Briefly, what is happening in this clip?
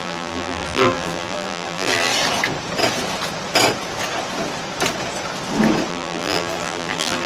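A dal masher knocking against the inside of a pressure cooker pot while boiled dal is mashed smooth.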